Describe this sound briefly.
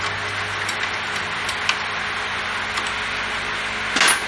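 Roller drive chain of a Honda CT110 being worked off its front sprocket by hand, the links clinking against the sprocket and casing.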